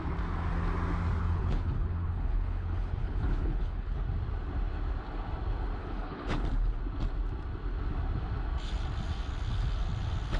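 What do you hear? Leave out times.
Steady low rumble of wind and road noise on the camera microphone of a bicycle being ridden along an asphalt road, with a few sharp knocks from bumps.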